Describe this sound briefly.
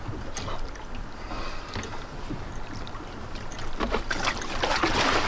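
Water splashing and sloshing against the side of a Gheenoe as a man in the water hangs onto the boat and tries to climb back in, with knocks on the hull.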